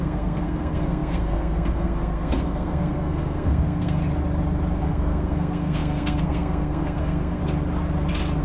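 Scania DC9 five-cylinder diesel of a Scania N94UD double-decker bus idling steadily, heard from inside the lower deck. Scattered light clicks and a low thump about three and a half seconds in.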